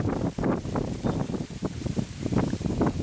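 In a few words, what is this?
wind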